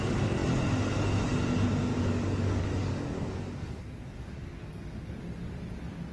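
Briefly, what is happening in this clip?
Passenger trains running past at speed.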